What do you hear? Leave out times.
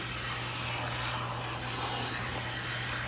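Water spraying from a hand-held shampoo-bowl sprayer onto wet, lathered hair and splashing into the sink, with hands working through the hair.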